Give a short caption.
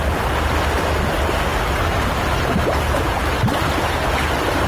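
Steady rush of fast, rough river current.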